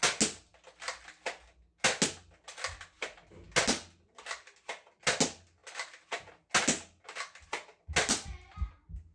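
Nerf Elite foam-dart blaster being primed and fired over and over. A sharp plastic snap comes about every one and a half seconds, with smaller clicks of the priming action between the snaps.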